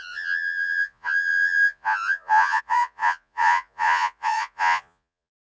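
Red junglefowl hen calling: two long drawn notes, the first rising in pitch, followed by a quick run of about eight short clucks that stops about five seconds in.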